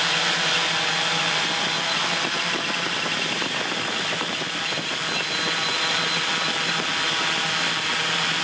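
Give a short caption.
Multirotor drone's motors and propellers running steadily: a constant hum of several stacked tones over a hiss.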